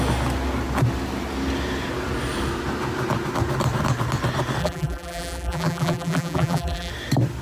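Irregular runs of small sharp clicks and taps from a razor cutter being worked through cloth, picking up about halfway through, with one louder click near the end.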